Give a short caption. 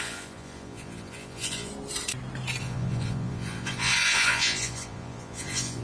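Metal clinking and scraping in scattered single strokes, opening with two sharp clicks.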